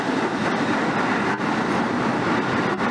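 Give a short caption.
R68A subway train pulling out of the station, its motors and wheels making a loud, steady running noise.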